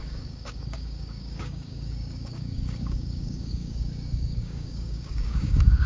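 Field insects chirring in a steady, continuous high drone, with scattered clicks and low handling thumps as watermelons are set into a wicker basket near the end.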